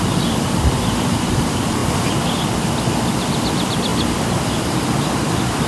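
Steady outdoor background noise with a low hum, and a quick faint trill of about eight high chirps a little past halfway.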